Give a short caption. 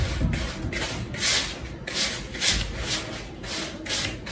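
A hand rubbing and working grainy semolina mixed with oil in a plastic bowl.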